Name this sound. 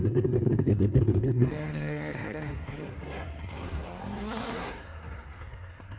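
snowmobile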